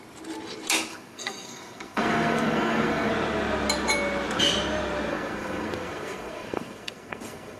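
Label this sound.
cable handling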